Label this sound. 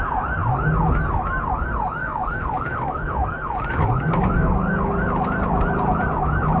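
police siren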